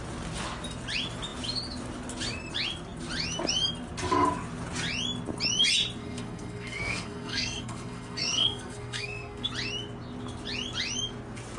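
Caged domestic canaries calling: a steady run of short chirps, each sweeping sharply upward in pitch, two or three a second from several birds at once.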